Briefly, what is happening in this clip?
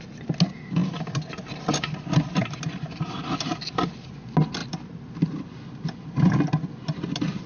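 Handling noise inside a Tiko3d printer: irregular clicks, knocks and scrapes as a camera is moved around the extruder carriage, with a few sharper knocks scattered through.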